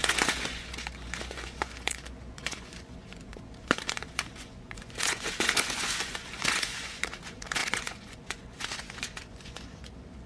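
Small clear plastic bags of round resin diamond-painting drills being handled, crinkling in irregular bursts with the beads shifting inside, and one sharp click about four seconds in.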